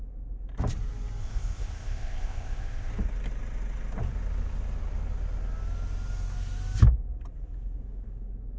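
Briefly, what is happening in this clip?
Kia Morning's power window motor whining in three separate runs, its pitch wavering as the glass travels, with a sharp clunk as the glass stops.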